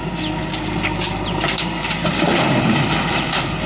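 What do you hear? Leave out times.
JCB backhoe loader's diesel engine running steadily, with several rounds of rocks clattering and thudding as they are loaded into a tipper lorry's steel bed.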